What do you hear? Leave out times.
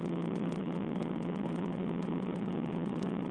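Small propeller airplane's engine droning steadily, heard from inside the cabin.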